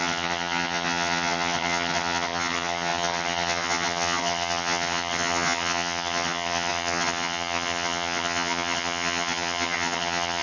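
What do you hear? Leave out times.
A heavy diesel engine idling steadily, with a constant hum on top and no change in speed.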